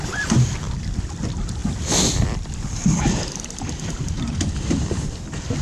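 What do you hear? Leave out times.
Wind buffeting the microphone on a small fishing boat, with water moving around the hull.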